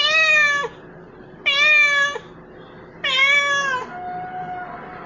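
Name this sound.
cat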